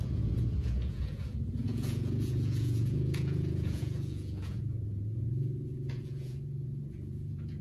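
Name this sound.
rumble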